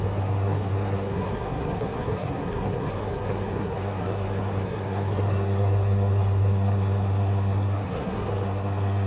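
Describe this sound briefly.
Cabin drone of a BAe ATP's twin turboprops and six-bladed propellers in cruise descent, heard inside the cockpit. It is a loud, steady low hum that swells and fades slowly, over a broad engine and airflow noise.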